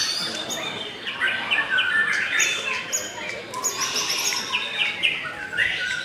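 White-rumped shama singing: a fast, unbroken run of varied whistled and chattering phrases, dense and overlapping, as at a songbird contest with several birds singing at once.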